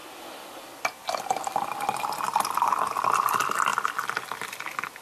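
Boiling water poured in a stream into a one-litre glass jar, the pitch of the pour rising steadily as the jar fills. A small clink comes just before the pour starts, and the pour stops shortly before the end.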